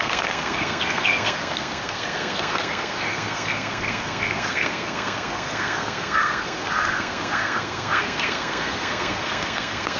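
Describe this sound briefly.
Birds calling over a steady outdoor background hiss.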